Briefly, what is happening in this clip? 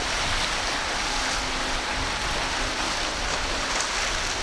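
Rough surf and choppy waves washing, with gusty wind buffeting the microphone and the faint drone of a center-console boat's outboard motor coming and going.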